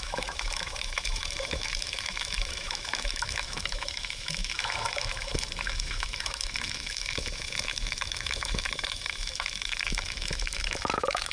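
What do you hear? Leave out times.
Underwater sound: a steady crackle of small clicks, broken by a few gurgling bursts of bubbles.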